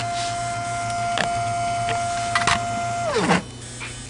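Nema 34 stepper motors on a test bench, whining at a steady pitch after ramping up, then winding down in pitch and stopping about three and a half seconds in. Two sharp clicks come in the middle, and a low electrical hum runs underneath.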